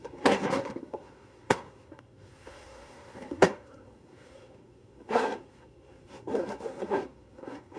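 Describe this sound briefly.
A cloth wiping and rubbing over the ribbed plastic top case of a Macintosh LC in irregular strokes, working Goo Gone-softened grime off the surface, with a couple of sharp knocks between strokes.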